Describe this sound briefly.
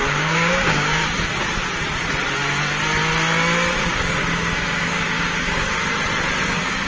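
Ferrari SF71H Formula 1 car's 1.6-litre turbocharged V6 heard from the onboard camera.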